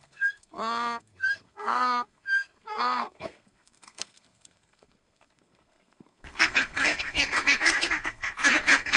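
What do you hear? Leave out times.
Donkey braying.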